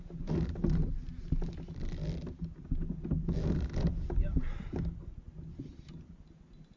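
Gusty wind rumbling on the microphone in several rushing surges, over the sounds of a spinning reel being wound as a hooked fish is played from a kayak. The wind eases about four and a half seconds in.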